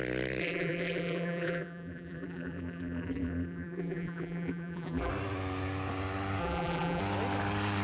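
Off-road race motorcycle engines running at high revs, heard in short clips that break off abruptly about one and a half seconds in and start again about five seconds in. Near the end the engine note bends downward.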